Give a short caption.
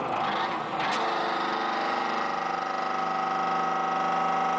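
Hydraulic power unit of a metal scrap baling press, its electric motor and pump running with a steady hum and whine.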